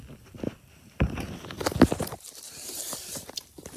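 Soft handling knocks and scuffs, with two louder thumps about one and two seconds in.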